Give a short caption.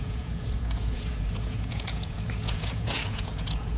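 Thin Bible pages being turned by hand: soft paper rustles with a few separate page flips.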